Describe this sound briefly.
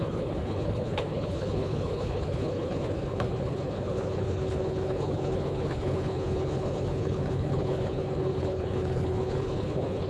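Pitts S-2B's six-cylinder Lycoming engine and propeller running steadily at low taxi power, heard from inside the cockpit, with a steady hum over the engine's low rumble.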